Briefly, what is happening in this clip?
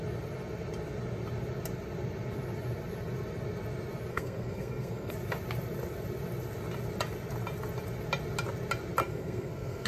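Chopped Japanese leek frying in oil in an iron wok, a wooden spatula clicking and scraping against the pan, over a steady low hum.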